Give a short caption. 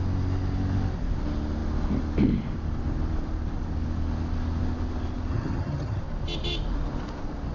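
Bajaj Pulsar 150 motorcycle's single-cylinder engine running while riding.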